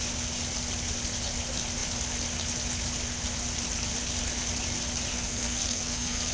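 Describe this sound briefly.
Fountain water splashing steadily into its pool, a continuous hiss.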